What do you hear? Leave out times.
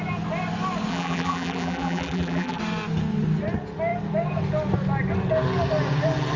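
Pure stock race cars' engines running together as the pack laps a short oval track, with several engine notes overlapping and shifting.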